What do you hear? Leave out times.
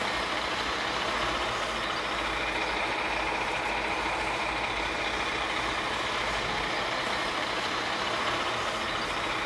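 Garbage truck engine running steadily.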